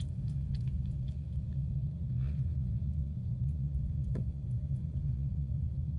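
Steady low hum with faint light taps and clicks: a cat batting and chewing a pom-pom toy on a suction-cup spring on a hard tabletop. One sharper click comes about four and a half seconds in.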